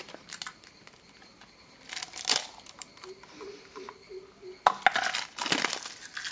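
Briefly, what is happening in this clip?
Cosmos Paints aerosol spray paint can hissing in short bursts.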